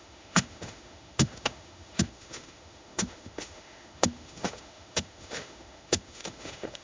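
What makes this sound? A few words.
hand tool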